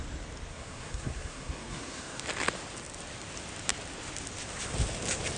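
Dry grass tinder burning, with a few scattered crackles and pops over soft rustling.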